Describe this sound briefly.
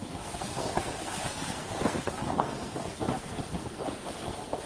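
Wind buffeting the microphone over the rush of water from a moving boat.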